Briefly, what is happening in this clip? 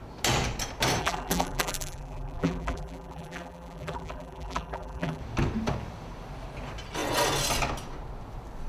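Hands working at a garage door: a run of knocks and clanks.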